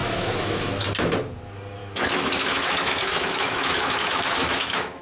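2012 Motala elevator closing up: a sharp latch click about a second in, then the automatic car doors run shut with a rapid mechanical rattle for about three seconds. The rattle stops suddenly and the surrounding noise drops away as the doors seal.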